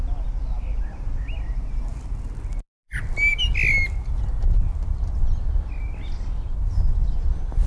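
Birds chirping and calling outdoors, faint at first, then a cluster of louder, quick gliding calls just after the sound cuts out briefly about three seconds in, over a steady low rumble.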